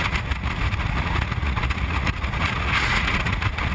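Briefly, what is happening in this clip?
Wind rushing at the aircraft's open door.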